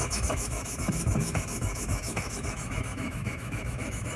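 D2 steel knife blade (Ontario RAT 2) being stroked rapidly back and forth across a sharpening stone: a continuous, rhythmic scraping. This is the bevel-setting stage on the first side, before a burr has formed along the whole edge.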